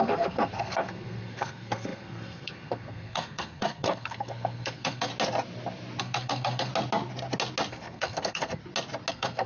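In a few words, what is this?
chisel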